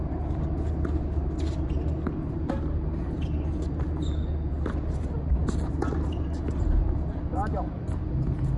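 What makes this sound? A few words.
tennis ball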